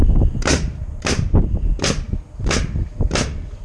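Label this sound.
nail gun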